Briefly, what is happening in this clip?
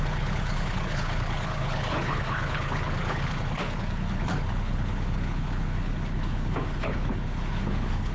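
Compact tractor engine running steadily.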